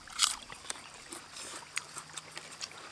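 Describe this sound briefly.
People eating with their hands: scattered chewing, lip smacks and small clicks of food and bowls, over a steady faint outdoor background with a low rumble now and then.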